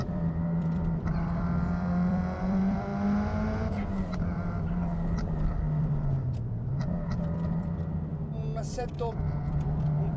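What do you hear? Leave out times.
Turbocharged 2.2-litre stroker flat-four of a 1999 Subaru Impreza GC8, with equal-length stainless headers and a 76 mm exhaust, heard from inside the cabin while it is driven hard.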